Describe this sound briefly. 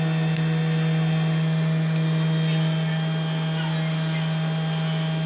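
Small desktop PCB milling machine running, its DC spindle motor giving a steady hum with several overtones.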